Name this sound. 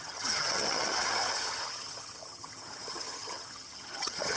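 waves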